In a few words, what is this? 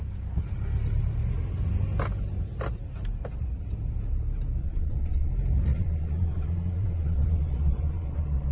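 car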